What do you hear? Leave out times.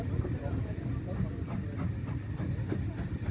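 Steam-hauled passenger train heard from an open coach window as it pulls out and rolls through a station: the steady clatter of wheels over rail joints and points.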